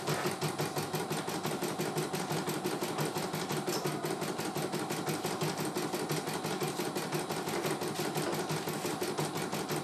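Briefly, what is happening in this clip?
CNY E900 computerized embroidery machine stitching a design, the needle running at a rapid, even stitch rhythm that holds steady throughout.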